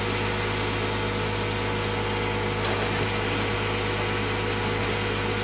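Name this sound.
firewood processor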